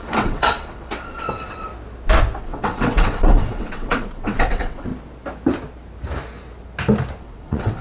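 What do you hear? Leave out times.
Footsteps on a staircase: a run of uneven knocks and thuds, with a few faint creaks.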